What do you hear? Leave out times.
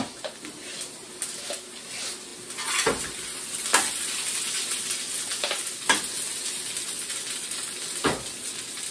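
Ham and potato patties sizzling in a frying pan, with a steady hiss.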